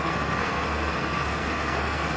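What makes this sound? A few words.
jet engine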